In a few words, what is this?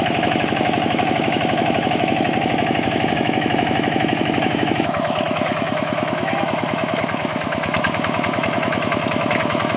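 tractor engine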